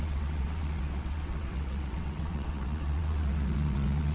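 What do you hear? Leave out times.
1992 Chevrolet Camaro Z28's V8 engine and exhaust heard from inside the cabin while driving, over road noise, its note stepping up and down a few times as speed changes. It is running much better on a new distributor cap, rotor, ignition coil and ignition module, though the owner says the car still has an exhaust leak.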